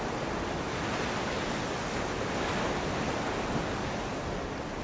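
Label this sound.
waves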